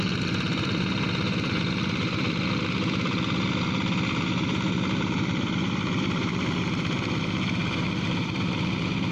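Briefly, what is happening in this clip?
Single-cylinder diesel engines of two-wheel hand tractors running steadily while plowing wet paddy mud, an even, rapid beat that does not change.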